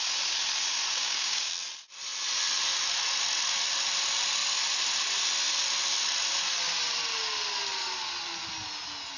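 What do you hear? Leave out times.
Electric angle grinder running, its abrasive disc grinding a metal spear blade with a harsh, steady hiss.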